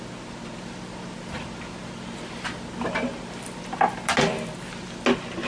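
Kitchen items handled on a countertop: soft rustling, then a quick run of five sharp knocks and clacks, the loudest about halfway through.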